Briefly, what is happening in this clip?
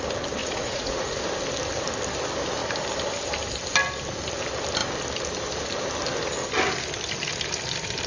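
Flour-coated chicken thighs deep-frying in hot oil in an aluminium pot: a steady, dense sizzle and crackle.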